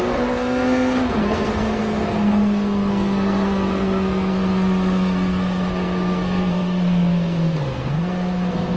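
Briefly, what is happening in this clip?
Kawasaki Z900's inline-four engine through an Ixil SX1 full exhaust, under way at mostly steady revs.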